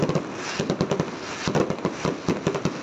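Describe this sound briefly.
Aerial fireworks display in a dense barrage: shell bursts and crackles following one another rapidly and without a break.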